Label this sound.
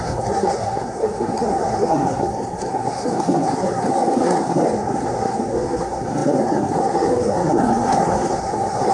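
sea water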